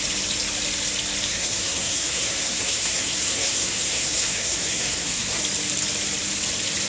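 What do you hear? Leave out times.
Water pouring and trickling steadily into a koi pond, with a steady low hum underneath.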